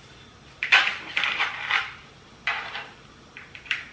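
Hands handling things at a kitchen counter: three short bursts of rustling and crinkling, the longest and loudest about a second in.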